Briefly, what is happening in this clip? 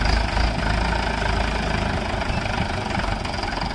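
Mahindra 575 tractor's diesel engine running.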